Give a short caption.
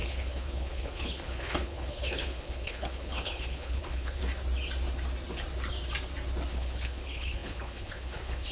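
Birds chirping in short, frequent calls over a steady low hum.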